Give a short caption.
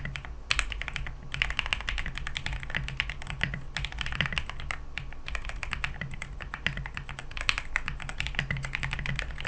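Continuous typing on a custom mechanical keyboard: a steady, dense stream of key clacks with no real pauses.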